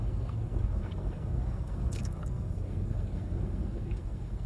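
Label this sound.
chewing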